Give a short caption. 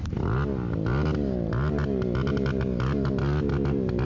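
Honda Transalp V-twin motorcycle engine heard from the rider's seat, revving up and falling back again and again as the bike is ridden slowly on dirt.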